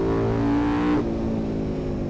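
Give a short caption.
KTM 890 SMT's 889 cc LC8c parallel-twin engine under way.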